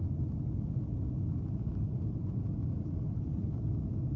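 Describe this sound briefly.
Steady low drone of a Boeing 767's jet engines and rushing air, heard inside the passenger cabin as the airliner climbs out after takeoff.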